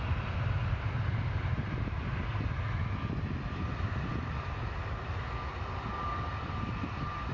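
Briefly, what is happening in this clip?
Twin turbofan engines of an Embraer E-Jet running on the runway: a steady low rumble with a faint thin whine, slowly fading as the jet rolls away.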